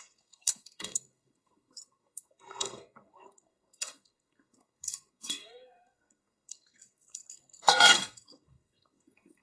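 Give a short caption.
Prawns frying in hot oil and masala in a steel kadai, with a steady sizzle as a steel spatula stirs them; the oil has separated, a sign the prawns are fried through.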